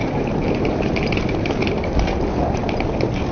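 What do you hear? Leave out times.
Busy airport terminal hall ambience: a steady hum of hall noise and distant voices, with frequent short ticks of footsteps on the hard stone floor.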